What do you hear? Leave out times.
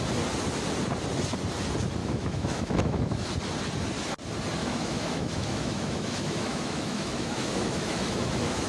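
Hurricane wind blasting across a phone's microphone.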